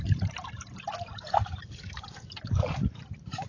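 Water dripping and trickling in small, irregular drops.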